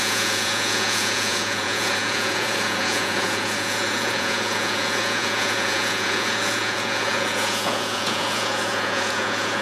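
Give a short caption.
Handheld propane torch burning with a steady hiss as its flame heats the neck of a glass bottle.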